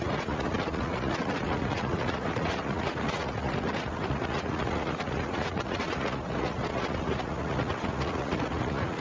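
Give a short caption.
Wind rushing over the microphone of a camera on a moving motorcycle.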